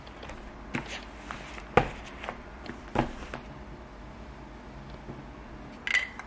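A handful of soft knocks and taps as a hardcover book and a folded newspaper are set down and settled on a leather desk mat, the loudest about one and a half seconds in. A short, higher-pitched tap comes near the end.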